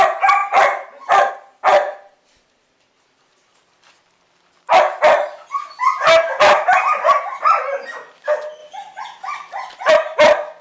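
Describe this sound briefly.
Dogs barking in quick, loud, repeated runs.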